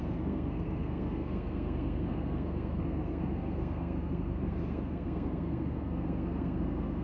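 Steady low hum inside a stopped car's cabin with its engine idling, as cross traffic drives past in front.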